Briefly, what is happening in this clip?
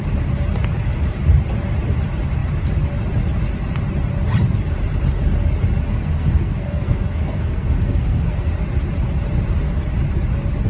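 Steady low rumble of a car moving in slow traffic on a wet road, heard from inside the cabin.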